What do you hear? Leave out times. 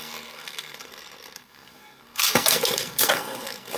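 Beyblade Burst spinning tops in a plastic stadium: a faint whirring hum as Geist Fafnir spins on the bowl floor.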